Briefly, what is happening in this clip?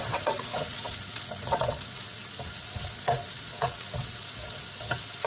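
Delicata squash slices sizzling in oil in a skillet, with irregular scrapes and taps of a slotted spatula against the pan as the slices are flipped.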